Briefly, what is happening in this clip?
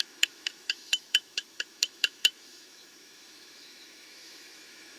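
Rusty iron magnet-fishing finds knocked together.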